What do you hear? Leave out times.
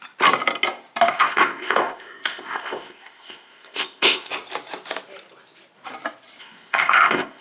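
Short scraping strokes of a hand router plane's blade cutting a groove in a red oak panel down to its final depth. The strokes come in irregular bursts with clicks and brief pauses.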